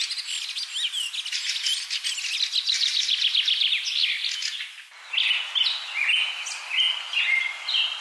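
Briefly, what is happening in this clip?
Songbirds chirping and trilling: many short, high, rapid calls.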